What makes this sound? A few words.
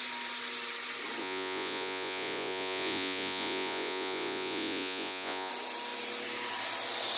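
vacuum cleaner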